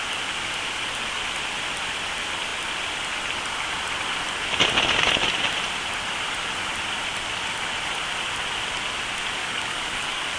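Steady outdoor hiss on the nest-cam microphone, with a brief louder feather rustle about halfway through as a bald eagle on the nest lifts and shakes her wings.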